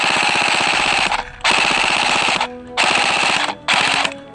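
Airsoft electric rifle firing four full-auto bursts in quick succession, each a rapid rattle of shots over the whine of the gearbox. The last burst is the shortest.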